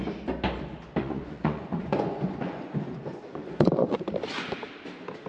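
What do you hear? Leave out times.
Footsteps and scuffs on stairs and a hard corridor floor, with scattered knocks and thumps as a group moves through an empty building.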